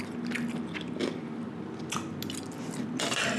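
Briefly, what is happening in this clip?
Close-miked chewing of crunchy raw cucumber, a run of short crisp crunches.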